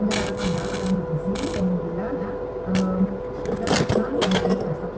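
Stick-welding arc crackling and sputtering in short bursts, loudest about four seconds in as sparks spray, over a steady faint hum.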